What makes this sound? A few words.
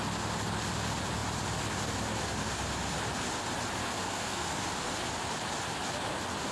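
fountain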